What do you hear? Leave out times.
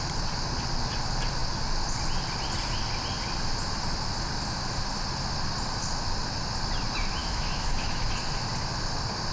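Steady insect chorus, a constant high drone, over a low rumble.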